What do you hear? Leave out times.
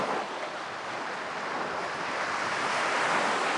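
Surf washing onto a sandy beach.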